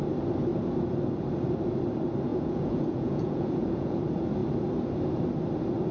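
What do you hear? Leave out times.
Steady cabin noise inside a Boeing 737-800 in flight: a constant low hum of its engines and the airflow past the fuselage, unchanging throughout.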